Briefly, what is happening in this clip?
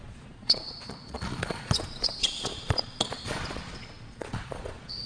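Basketball dribbled on a hardwood gym floor, a run of bounces, with a few high sneaker squeaks as the players cut.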